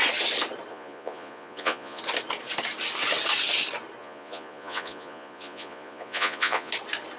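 Paper takeout bag rustling and crinkling in two spells, with scattered clicks and knocks as black hinged takeout containers are lifted out and set down on a countertop.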